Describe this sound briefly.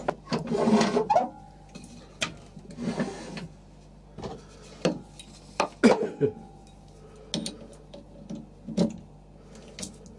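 Wood lathe work stopping.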